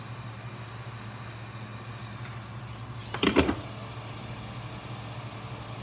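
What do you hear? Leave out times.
Steady low hum.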